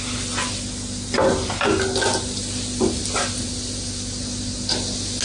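Chopped green onions, cilantro, sweet peppers and onions dropped into a wok of garlic in oil: a handful of light taps and soft patters over a faint, steady hiss.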